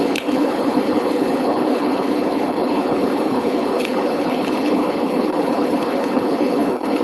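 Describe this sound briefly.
Steady hum.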